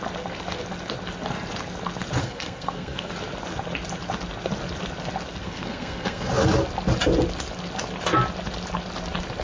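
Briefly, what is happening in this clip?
Thick flour gravy bubbling at the boil in a frying pan, with many small pops of bursting bubbles.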